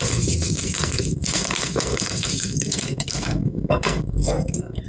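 Water heating in a wok on a stove, crackling and ticking with small bubbles as ground spice paste is tipped in; the crackling thins out over the last second or two.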